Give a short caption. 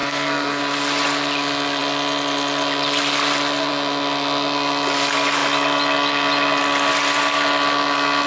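Water splashing as a small barbel is released by hand.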